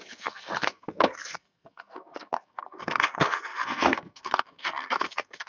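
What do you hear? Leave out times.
Cardboard trading-card box being opened by hand: a quick run of crackles and scrapes as the box and its wrapping are torn open and the foil packs are pulled out.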